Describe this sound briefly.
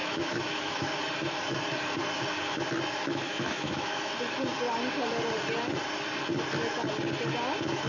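Electric hand mixer running steadily at one speed, its wire beaters whisking brownie batter in a plastic bowl and knocking irregularly against the sides.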